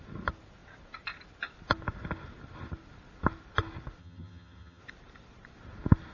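Irregular light knocks and clicks of wooden boards and tools being handled during frame building, some leaving a short ringing tone; the loudest knock comes about six seconds in.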